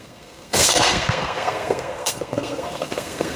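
A single hunting-rifle shot about half a second in: a sudden sharp crack whose echo fades over about a second. A fainter sharp tick follows about a second and a half later.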